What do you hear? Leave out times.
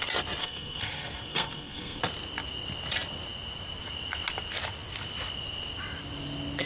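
A shovel digging into hard ground.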